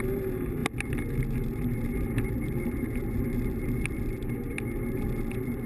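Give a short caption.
Riding noise from a Xiaomi M365 Pro electric kick scooter on pavement: a steady low rumble of tyres and wind on the microphone, with a faint tone that drifts in pitch, amid passing car traffic.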